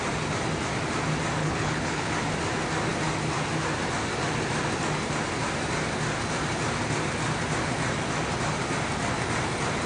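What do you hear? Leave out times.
Automatic paper bag making machines running: a loud, steady, dense mechanical clatter.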